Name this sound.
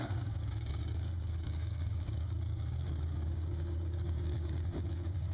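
V8 engine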